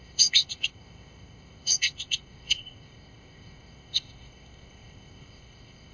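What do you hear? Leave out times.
Marmot whistle calls, the piercing calls marmots give in alarm.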